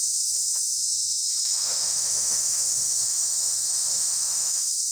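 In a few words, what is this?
water pouring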